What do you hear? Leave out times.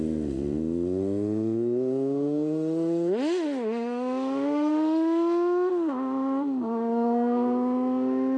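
2003 Kawasaki ZX-6R (ZX636B) four-cylinder engine breathing through a Laser X-tremeGP exhaust with its dB killer fitted, pulling away hard and revving up through the gears with quick shifts.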